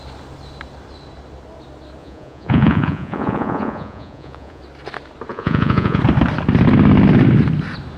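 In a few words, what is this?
airsoft gun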